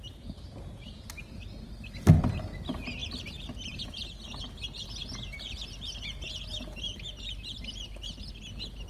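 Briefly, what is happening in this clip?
Newly hatched quail chicks cheeping.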